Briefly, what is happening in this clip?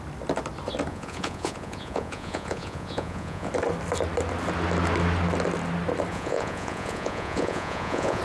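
A plastic drink bottle crackling and clicking irregularly as a Shiba Inu chews at its neck and pins it down with a paw.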